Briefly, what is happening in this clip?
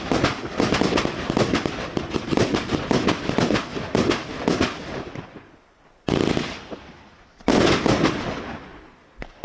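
An 81-shot, 500-gram firework cake firing.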